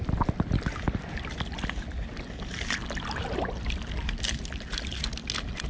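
Small waves lapping and sloshing close by over a low wind rumble, with scattered light clicks and ticks, more of them in the second half.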